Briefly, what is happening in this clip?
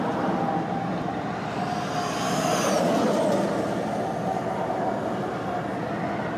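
Road traffic: cars and trucks passing one after another in a steady noise that swells and fades several times.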